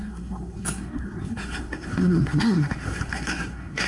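A knife and fork clicking and scraping on a plate as French toast is cut, with a short hummed "mm" voice sound in the middle.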